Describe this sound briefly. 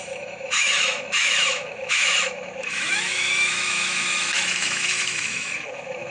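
Small electric motors of Huina radio-controlled construction toys whirring in short runs, starting and stopping repeatedly, their pitch sagging and recovering.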